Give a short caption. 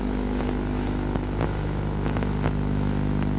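Steady electrical hum of several stacked pitches with scattered crackling clicks, the sort of buzz a blank video signal leaves on an old tape recording.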